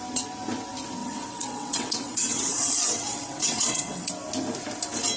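Metal spatula scraping and clinking against a metal karai (wok) while stirring bay leaf and panch phoron in hot oil: scattered clinks, with a busier stretch of scraping a little past halfway.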